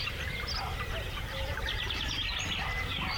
Windy morning on riverplain. Great Snipe, distant thrushes etc
Suure-Jaani vald, Viljandi maakond, Eesti, 1 May 2013